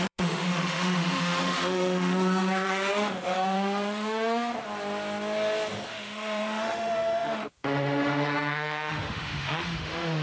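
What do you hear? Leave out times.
Hillclimb race cars passing one after another, their engines revving up and dropping back again and again through gear changes and corners.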